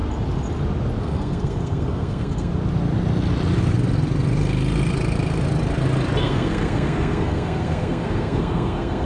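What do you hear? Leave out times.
Road traffic on a city street.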